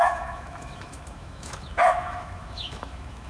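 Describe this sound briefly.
A dog barking outdoors in short barks, mostly in quick pairs, about eight in all, with small birds chirping faintly and a low steady outdoor rumble behind.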